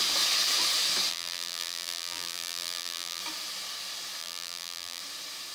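Vegetables, soya chunks and curd sizzling in a hot pressure pan, stirred with a wooden spatula at first, with a few faint scrapes. The sizzle slowly dies down.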